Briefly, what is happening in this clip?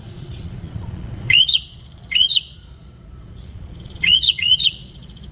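Caged prenjak songbird calling persistently ('gacor').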